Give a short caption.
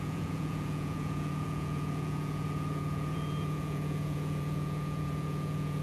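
Tow boat's engine running steadily under load at about 21 mph while pulling a waterskier, an even hum with the rush of water and wake beneath it.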